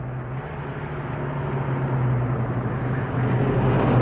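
A 1950s Sunbeam saloon car's engine running steadily as the car drives closer, the sound growing steadily louder as it approaches.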